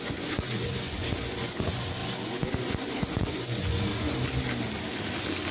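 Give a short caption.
Upright bagless vacuum cleaner running on carpet, its motor pitch rising and falling as it is pushed back and forth. Grit and debris tick and crackle as they are sucked up.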